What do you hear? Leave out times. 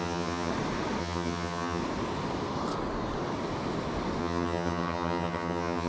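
Steady wash of breaking sea surf with wind rumbling on the microphone.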